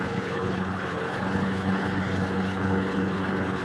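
Machinery running steadily, a continuous even hum.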